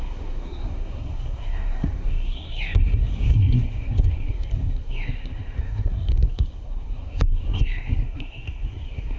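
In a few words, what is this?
turkey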